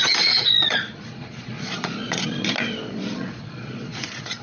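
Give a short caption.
Steel speed square clinking and tapping on wooden beams as lines are marked out, with scattered knocks of the timber being handled on the bench.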